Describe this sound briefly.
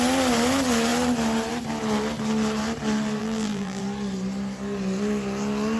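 Modified diesel pickup truck pulling a sled at full throttle.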